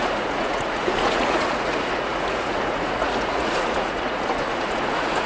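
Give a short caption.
Strong wind blowing steadily outdoors: a constant, even rushing noise.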